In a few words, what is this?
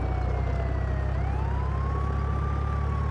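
siren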